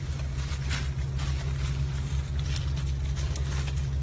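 Dry leaf litter rustling and crackling in short, irregular bursts over a steady low hum.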